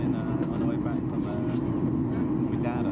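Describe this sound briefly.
Steady cabin drone of a jet airliner descending on approach, engine and airflow noise heard from inside the passenger cabin as an even low hum, with faint passenger voices underneath.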